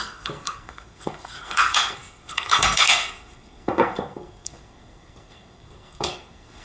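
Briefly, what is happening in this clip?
Metal cookware clinking and clattering as an aluminium camping pot and stove are handled.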